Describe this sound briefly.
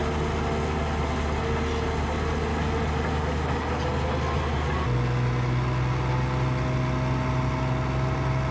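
Heavy diesel engine of earthmoving machinery running steadily under load.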